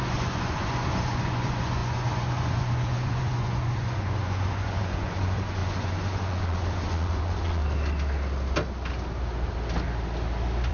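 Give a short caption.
Car engine and tyre noise heard from inside the moving car at freeway speed, a steady low drone.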